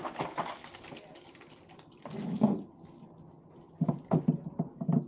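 Wet chicken spaghetti sliding and slopping out of a plastic cooler into foil pans. A dull thump comes about halfway, and a run of short thuds near the end as the cooler is shaken empty.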